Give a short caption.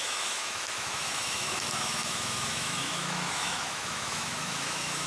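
Steady outdoor background hiss.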